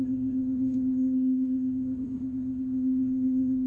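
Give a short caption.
Crystal singing bowls sung with a mallet circling the rim: a strong steady ringing tone that swells and fades, over several lower sustained gong and bowl tones.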